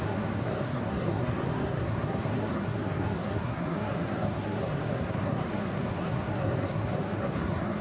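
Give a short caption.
Single-engine light aircraft's piston engine and propeller running steadily, heard inside the cockpit as an even, unbroken drone with a low hum.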